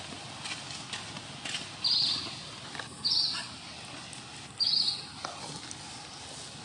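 Outdoor ambience: a steady low rumble, with three short high-pitched chirps spaced a second or more apart.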